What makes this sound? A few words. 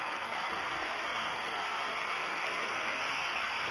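water jet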